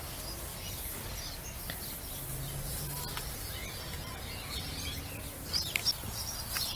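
Steady low outdoor background rumble with a few faint, high, short chirps now and then, mostly in the second half.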